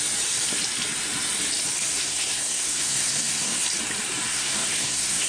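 Bathroom faucet running steadily into a sink, a loud even hiss with light irregular splashes as water hits the basin.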